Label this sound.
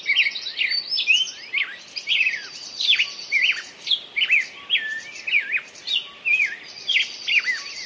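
birds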